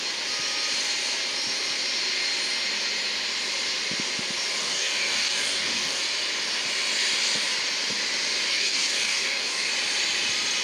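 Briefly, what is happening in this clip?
Rolls-Royce AE 3007 turbofans of an Embraer regional jet running at idle: a steady high whine and hiss.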